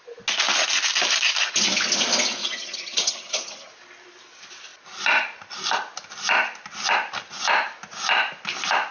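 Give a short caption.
A chef's knife slicing a Korean zucchini on a wooden cutting board.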